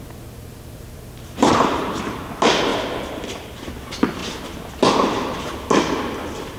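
A tennis rally: balls struck by racquets and bouncing on a hard court, about five sharp pops roughly a second apart, each with a short echo from the indoor tennis hall.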